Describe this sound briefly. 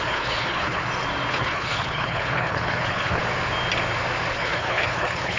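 Boeing 777-300ER's GE90 turbofans at takeoff thrust as the jet lifts off and climbs away: a steady, deep roar that slowly fades as it recedes.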